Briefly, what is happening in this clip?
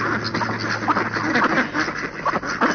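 Lo-fi experimental noise recording.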